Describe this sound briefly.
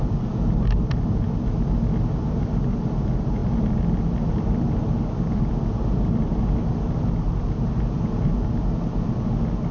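Car interior driving noise: a steady low rumble of tyres and engine heard from inside the cabin. A few faint ticks or rattles are scattered through it.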